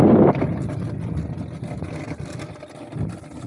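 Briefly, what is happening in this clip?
Skate runners scraping at speed over rough lake ice, with wind buffeting the microphone.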